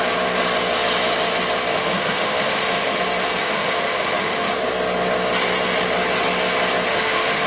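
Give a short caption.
Woodworking bandsaw running with a Starrett bimetal variable-pitch blade, sawing through thin brass sheet: a steady motor and blade hum under a hissing cut that grows louder and fades back several times as each cut starts and ends.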